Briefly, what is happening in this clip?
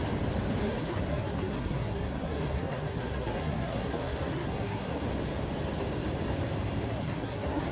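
Freight train cars (gondolas, tank cars and boxcars) rolling past at steady speed: the continuous rumble and clatter of steel wheels on the rails, holding the same level throughout.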